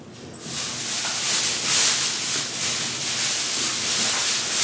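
Rustling of a shopping bag being handled. It starts about half a second in and goes on in uneven surges.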